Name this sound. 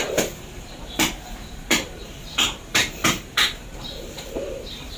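face patting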